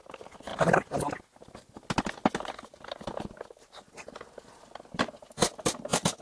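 Clatter of boards and tools being handled: scattered sharp knocks and clicks, then a fast run of sharp taps, about ten a second, starting about five seconds in.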